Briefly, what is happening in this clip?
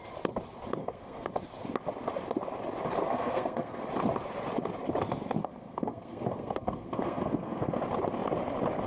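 Plastic alpine-slide sled running fast down its concrete trough track: a continuous rough rumble and scrape, broken by frequent irregular sharp clacks and knocks.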